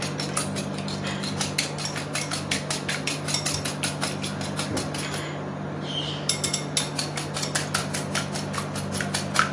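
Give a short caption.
Wire balloon whisk beating two raw eggs in a small bowl, its wires clicking against the bowl in a rapid, even rhythm.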